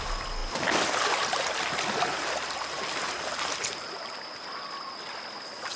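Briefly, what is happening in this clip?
Water splashing and sloshing as an alligator thrashes and chews prey at the surface.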